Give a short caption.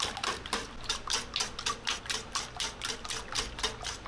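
Wire whisk beating eggs in a stainless steel bowl.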